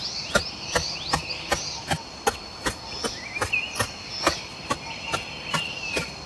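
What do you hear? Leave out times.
Forest ambience: a steady high drone of insects with many birds chirping.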